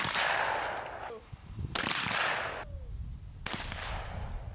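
Three shots from an SKB Model 1300 20-gauge semi-automatic shotgun: one at the start, one about two seconds in, and one near four seconds in. Each trails off in a long echo.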